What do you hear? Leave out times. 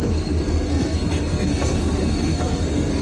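Lake State Railway freight train led by EMD GP40-series diesel locomotives passing close by.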